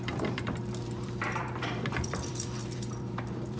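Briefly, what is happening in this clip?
Dog rummaging in lanyards tied to a treat container: bursts of small metal parts jangling and rustling.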